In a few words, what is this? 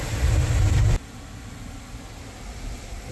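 truck engine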